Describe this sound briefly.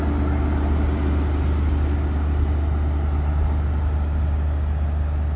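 The Ghan's passenger carriages rolling past on the rails as the train pulls out, a steady low rumble of wheels on track.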